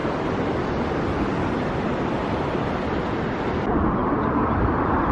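Fast mountain river rushing over rocks in white-water rapids, a loud, steady rush of water noise. About three and a half seconds in it changes abruptly to a somewhat different steady rushing noise.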